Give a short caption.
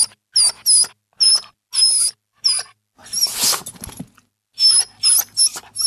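Puppies squeaking and whimpering.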